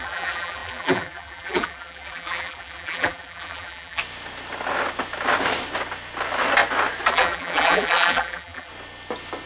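Irregular rustling and knocking of things being handled close by, growing busier toward the end with a quick run of louder scrapes about seven to eight seconds in, over a faint steady hum.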